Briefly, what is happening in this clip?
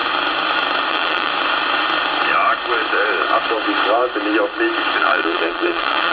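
A CB radio's speaker gives out steady, band-limited static while tuned to a channel during reception.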